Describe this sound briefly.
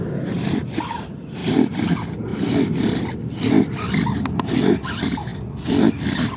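A wooden spindle grinding and squeaking in a fireboard's hearth notch as a spring-pole string drill spins it back and forth.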